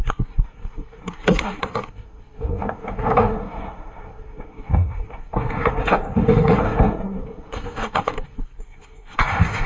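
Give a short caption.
Handling noise from a handheld camera being moved about: rubbing and rustling in three stretches.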